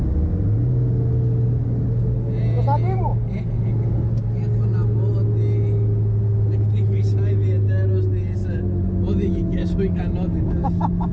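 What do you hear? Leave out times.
Honda S2000's stroked F20C four-cylinder engine heard from inside the cabin over road noise.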